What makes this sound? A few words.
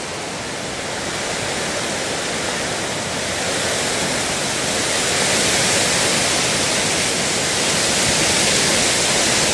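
wind and rain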